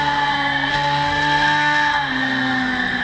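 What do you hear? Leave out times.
Racing motorcycle engine at speed, recorded onboard: its note sinks and climbs in long sweeps several times as the rider rolls off and gets back on the throttle, over a steady rush of wind noise.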